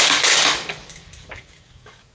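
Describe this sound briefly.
Suppressed 5.56 mm Bushmaster ACR carbine with an AAC M4-2000 suppressor, fired semi-automatically.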